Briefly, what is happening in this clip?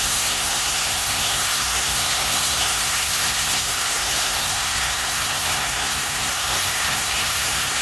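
Sliced onions sizzling in a hot frying pan after a few light clicks, the sizzle building gradually.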